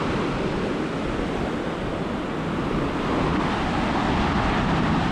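Indian Ocean surf breaking and washing up a sandy beach in a steady wash, with wind rumbling on the microphone.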